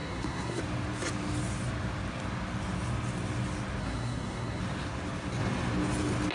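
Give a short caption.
Fishing line and a hook being handled with the fingers: faint rustling over a steady low hum.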